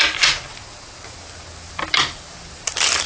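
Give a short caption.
A deck of tarot cards being shuffled by hand: about seven short, sharp riffles and snaps of the cards, separated by brief pauses.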